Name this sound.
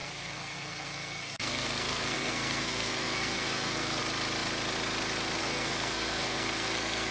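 bandsaw sawmill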